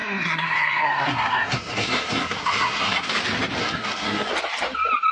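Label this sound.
tyre squeal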